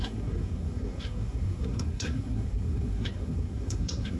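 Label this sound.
clicks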